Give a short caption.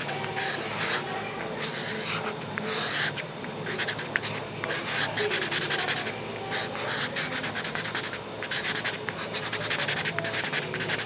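Pen tip scratching across textured paper as a drawing is inked, in a run of short and longer strokes with brief pauses between them.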